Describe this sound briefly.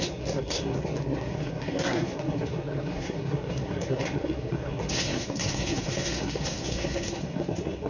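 Large stockpot of noodle water boiling steadily on the stove.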